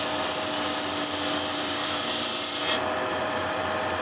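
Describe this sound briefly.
Wood lathe running with a hand-held turning chisel cutting into the spinning wood, shaving it off in scraping passes over a steady motor hum.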